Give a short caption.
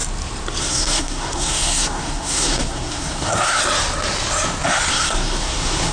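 Kitchen knife cutting sturgeon on a wooden cutting board.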